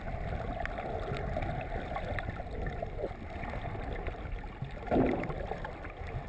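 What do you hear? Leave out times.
Muffled underwater sound of shallow water moving around a camera held just below the surface.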